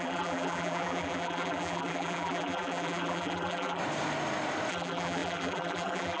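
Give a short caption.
Fire-truck diesel engines running as the apparatus pull out of the hall on a call.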